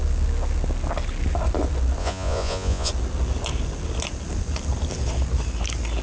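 A person chewing a mouthful of rice and curry close to the microphone, with wet mouth clicks and lip smacks; from about two and a half seconds in, a run of sharp clicks comes roughly every half second.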